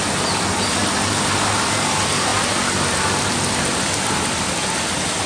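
Steady outdoor background noise: an even hiss with a low hum underneath and no distinct events.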